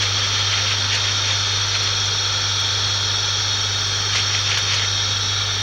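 Vacuum cleaner used as a blower: its motor running steadily with a low hum and a steady hiss of air from the hose's metal nozzle, cutting off right at the end.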